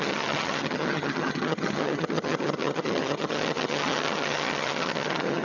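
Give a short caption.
Fireworks display.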